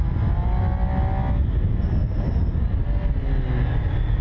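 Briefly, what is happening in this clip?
Triumph Street Triple R's 675 cc inline-three engine under way, its pitch climbing repeatedly as it accelerates out of bends and falling away when the throttle is eased, with heavy wind rush on the bike-mounted microphone.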